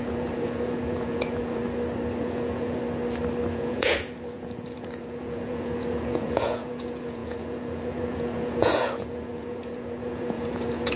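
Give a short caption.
Bubblegum chewed close to the microphone.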